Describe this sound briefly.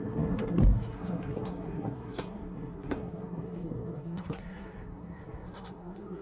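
Small clicks and knocks of hands handling wires and tools during soldering.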